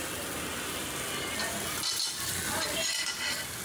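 Pieces of boiled, drained meat going into a hot wok and being turned with a metal spatula: a sizzle, with a few louder clattering bursts between about one and a half and three seconds in.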